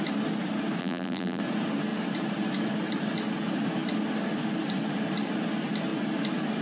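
iPhone on-screen keyboard click sounds as a password is typed: a dozen or so faint, short ticks, unevenly spaced at about one or two a second, over a steady low room hum.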